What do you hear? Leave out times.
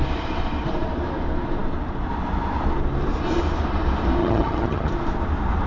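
Alfa Romeo 2.0-litre turbocharged four-cylinder engine, breathing through a home-made 90 mm intake with an open BMC race filter, heard from inside the cabin while driving: a loud, low rumble that swells and eases with the throttle.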